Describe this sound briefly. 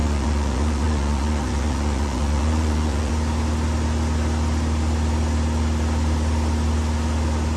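RV-10's six-cylinder Lycoming engine and propeller making a steady drone inside the cabin on approach.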